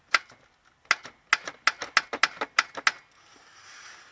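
About a dozen sharp hammer taps on metal at the alternator and its mounting. One tap comes early, and the rest follow quickly over about two seconds. A soft hiss follows near the end.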